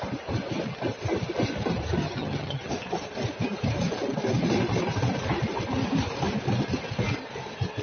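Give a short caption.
Railway tank wagons of a freight train rolling past: a continuous rumble of steel wheels on the rails with rapid clattering and rattling.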